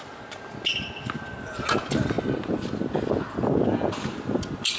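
Tennis rally on a hard court: a few sharp pops of a tennis ball struck by racket strings and bouncing, spaced about a second or more apart, over low background noise.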